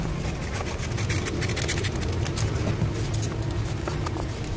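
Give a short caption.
Paper being handled on a desk: faint rustling and scraping with scattered light taps and clicks, over a low hum.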